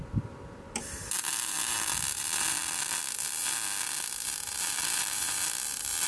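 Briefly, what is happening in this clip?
Wire-feed (MIG) welder running a bead on steel square tubing: a few low bumps.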